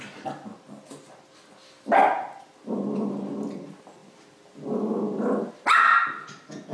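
Small dog barking and growling in rough play: a sharp bark, about a second of low growling, another growl, then a loud bark followed by two short yaps.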